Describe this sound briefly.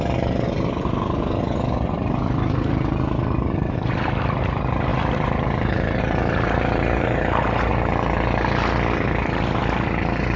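Outrigger (bangka) boat engine running steadily nearby, a constant low engine hum.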